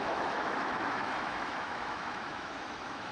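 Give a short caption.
London Ambulance Service Mercedes-Benz Sprinter ambulance sounding its siren over city traffic.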